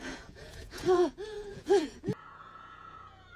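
A woman crying out and gasping in distress, several short strained cries over the first two seconds, the loudest about one and two seconds in. They cut off and a faint held tone with a low hum follows.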